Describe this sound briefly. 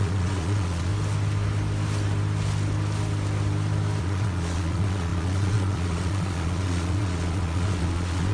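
Sea-Doo jet ski engines running steadily on open water, a continuous low drone, with wind on the microphone and water spray hissing off the hull.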